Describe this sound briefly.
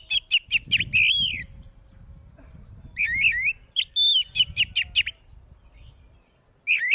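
Caged Oriental magpie-robin (kacer) singing loudly and continuously.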